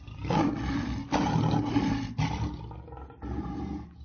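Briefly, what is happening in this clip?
Lion roaring.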